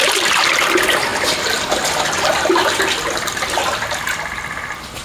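Water churning and splashing in a galvanized metal trash can, stirred by the propeller of a MotorGuide 36 lb thrust 12-volt trolling motor running at its lowest forward speed. The sound fades gradually.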